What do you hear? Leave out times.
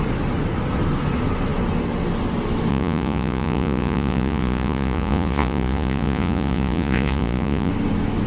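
Regional train running with a steady low rumble and a few faint clicks.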